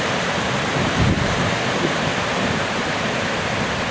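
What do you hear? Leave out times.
Steady rush of ocean surf, with wind buffeting the microphone in irregular low thumps.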